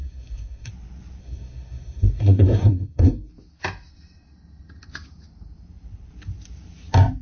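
Knocks and thuds of a vacuum pump being handled as its oil is drained: a cluster of loud knocks about two seconds in, a sharp click about three and a half seconds in, and one heavy thud near the end.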